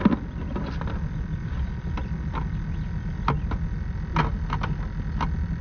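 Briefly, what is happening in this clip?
Cast net being gathered and readied by hand in a boat.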